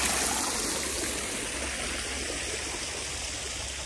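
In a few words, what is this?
fountain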